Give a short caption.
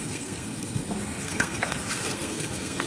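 Open-field ambience: a steady low rumble of wind and handling, with a thin steady high whine, a few faint high chirps and some light clicks.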